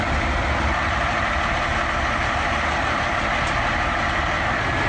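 Fire truck diesel engines idling: a steady low engine rumble.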